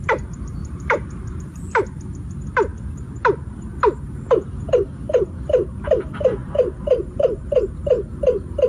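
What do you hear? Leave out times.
Watercock calling.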